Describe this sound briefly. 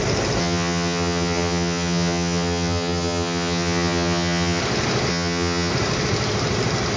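Stray dogs barking.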